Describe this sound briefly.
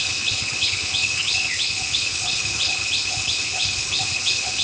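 Forest insect chorus.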